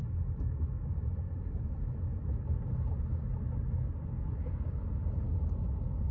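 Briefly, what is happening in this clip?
Steady low rumble of a car driving on a paved road, heard from inside the cabin: engine and tyre noise.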